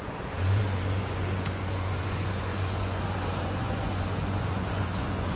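A steady low mechanical hum starts abruptly about half a second in and holds level over street background noise.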